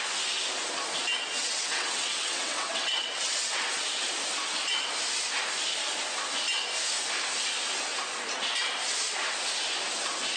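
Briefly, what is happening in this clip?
Zengran Pack VFS5000FS twin-tube vertical form-fill-seal packaging machine running, a steady mechanical hiss under a rapid clatter of clicks and clinks.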